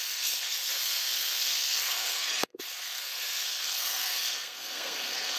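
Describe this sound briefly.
Oxy-fuel cutting torch hissing steadily as its jet burns through rusted-solid bolts on a steel mower pan.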